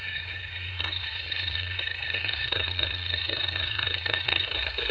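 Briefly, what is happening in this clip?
A TIDradio TD-H3 Plus handheld radio and its Bluetooth speaker unit give a steady static hiss with a high whine.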